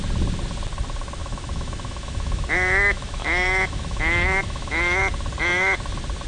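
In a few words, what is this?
duck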